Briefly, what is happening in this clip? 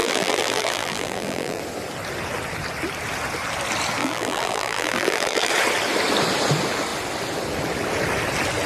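Small waves washing up on a sandy beach.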